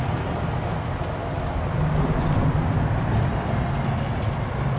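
Steady low rumble of wind buffeting the microphone on an open seawall, with the faint wash of the sea and a few light clicks.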